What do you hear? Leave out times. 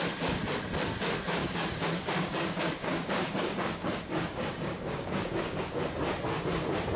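Steam tank locomotive passing close while working.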